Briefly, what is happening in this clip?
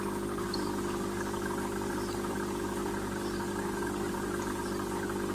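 Steady hum of running aquarium equipment, with several fixed low tones.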